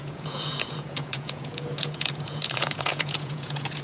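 Hands handling an Apple Pencil and its packaging: a run of small clicks and taps, with a brief rustle about half a second in, over a faint steady low hum.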